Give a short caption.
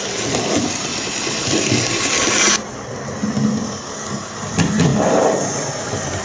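Digital (DCC) model railway locomotives running round the layout: small electric motors whirring and wheels rumbling on the rails, swelling and fading as the trains move.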